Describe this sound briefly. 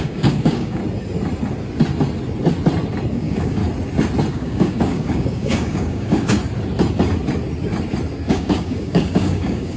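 Electric-hauled JR Freight container train rolling past, with a steady rumble of wagon wheels and rapid clicks over rail joints.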